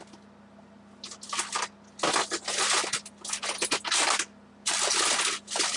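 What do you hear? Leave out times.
Craft supplies being handled and sorted by hand: a string of short rustles and crinkles, about nine in all, with brief pauses between them.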